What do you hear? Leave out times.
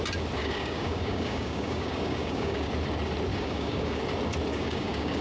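Boat trailer rolling on asphalt, heard from right under it by the wheel and freshly replaced axle: steady tyre and road rumble with rattling, and a few sharp ticks.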